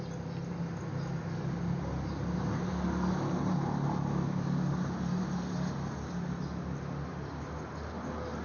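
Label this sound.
engine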